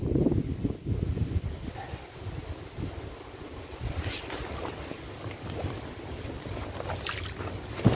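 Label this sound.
water splashing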